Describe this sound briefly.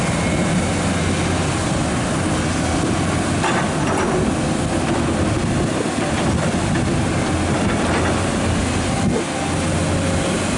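New Holland E385 crawler excavator's diesel engine running steadily under working load, with a few sharp knocks of the steel bucket and stones against rock, over a steady rush of water pouring over a weir.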